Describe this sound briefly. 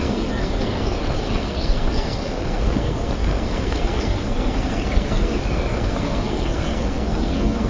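Small birds chirping and twittering, many short calls scattered throughout, over a steady low outdoor background noise.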